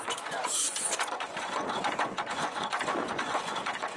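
Economy 4 HP hit-and-miss gas engine running, heard close up as a dense, rapid clicking and clattering of its gears and valve linkage, with a brief hiss just under a second in.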